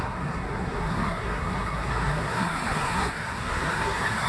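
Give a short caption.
Steady road noise inside a moving car's cabin: tyre and engine rumble with a low, even hum.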